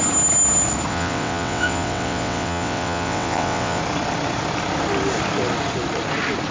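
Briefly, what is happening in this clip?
Toyota LandCruiser 100 series 4WD engine running low and steady as it crawls down a steep rock ledge.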